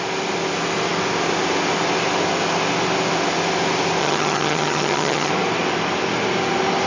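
Steady whir of running machinery with a constant low hum, unchanging throughout.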